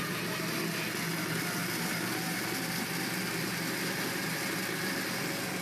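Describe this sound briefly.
Argo six-wheeled amphibious all-terrain vehicle's engine running steadily while driving, heard from the driver's seat.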